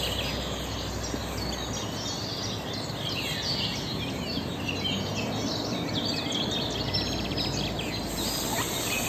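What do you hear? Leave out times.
Many short, high-pitched bird chirps over a steady background hiss.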